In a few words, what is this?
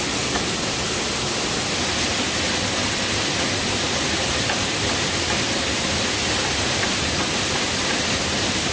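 chopping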